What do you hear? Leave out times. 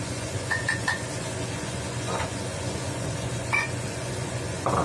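Steady low hum of a running kitchen range hood.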